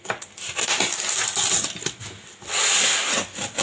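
A knife cutting and scraping at packing tape on a cardboard box. A string of sharp taps and knocks against the box comes first, then a steady scrape a little under three seconds in.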